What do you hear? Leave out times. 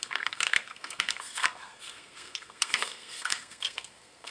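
Freezer paper rustling and crinkling in irregular bursts, with light clicks, as a paper-wrapped block of soap is worked loose and lifted out of a wooden mold.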